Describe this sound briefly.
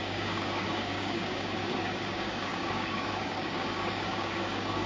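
Bosch Serie 4 front-load washing machine running steadily mid-cycle: a constant low hum under an even mechanical noise that does not let up.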